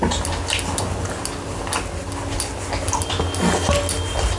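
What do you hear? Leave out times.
Eating by hand: chewing and fingers working biryani rice against glass plates, with scattered small clicks and taps over a low steady hum.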